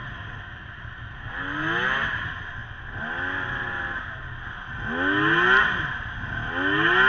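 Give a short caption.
Polaris XLT snowmobile's three-cylinder two-stroke engine revving again and again.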